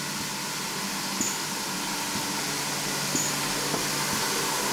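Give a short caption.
GWR 5552, a small prairie 2-6-2 tank steam locomotive, running past with a steady hiss of steam.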